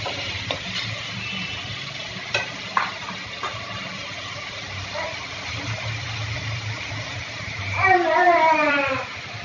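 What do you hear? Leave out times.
Sliced onions and green chillies sizzling as they fry in oil in a kadai, while a spatula stirs them with irregular knocks and scrapes against the pan.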